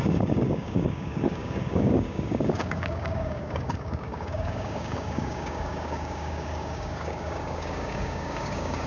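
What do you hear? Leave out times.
Motor vehicle engine running steadily as it is driven slowly over a rough, unpaved dirt road, with louder low rumbles coming and going.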